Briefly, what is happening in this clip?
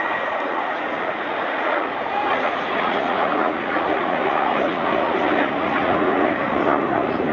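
Jet engine noise from an Airbus A330 tanker and two Panavia Tornado jets flying past in close formation: a loud, steady rushing sound.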